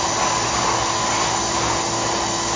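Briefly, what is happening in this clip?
Drum-type wet/dry vacuum cleaner running steadily, a loud motor whine with hiss, as its hose nozzle is worked over the floor.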